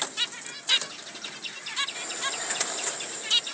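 Zebra finches calling: many short, quick calls repeated throughout, with a few sharp clicks among them.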